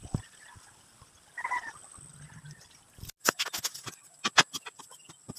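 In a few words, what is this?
digging tool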